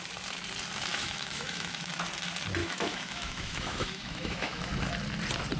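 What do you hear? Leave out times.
Frozen pork pieces sizzling steadily in hot oil in a frying pan. A few sharp knocks of a spatula against the pan come through.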